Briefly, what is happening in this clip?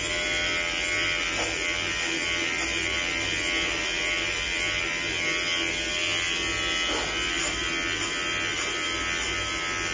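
Electric hair clippers running with a steady buzz as they cut hair at the side of the head.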